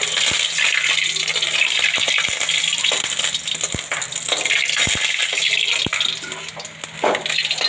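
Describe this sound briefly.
Egg-and-besan kofta batter frying in hot oil in a kadai.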